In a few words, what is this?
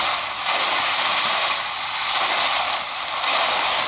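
grass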